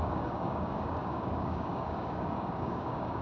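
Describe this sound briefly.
Steady road and wind noise of a car travelling at highway speed, heard from inside the car.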